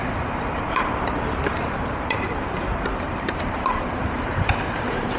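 Pickleball paddles hitting a plastic ball in a rally: four sharp pops spread over about four seconds, with fainter pops from other courts.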